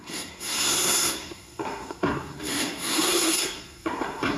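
Cordless drill drilling out the rivets that hold a sail track to an aluminium mast. It runs in two main bursts of about a second each, the motor speeding up and slowing down, with short taps and clicks between.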